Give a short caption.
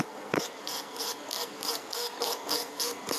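MIG welder laying short tack welds on steel: a few brief, sharp crackling pops as the arc strikes.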